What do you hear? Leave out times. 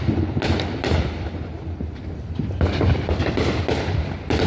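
Aerial fireworks going off: a rapid, irregular string of bangs and crackles, some sharp and loud, others more distant.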